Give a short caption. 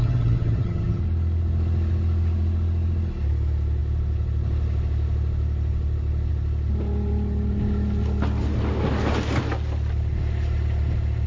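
A vehicle's engine running steadily while its dump bed tips a load of mesquite brush and a stump onto a brush pile, the engine's pitch stepping up and down a few times.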